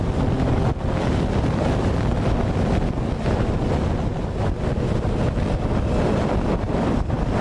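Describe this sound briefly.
Heavy wind noise on a helmet-mounted camera microphone while riding a Kawasaki motorcycle at road speed, with the engine running faintly underneath.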